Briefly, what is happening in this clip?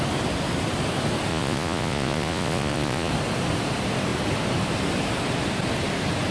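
Fast mountain stream rushing as whitewater through a narrow rock gorge: a loud, steady rush of water.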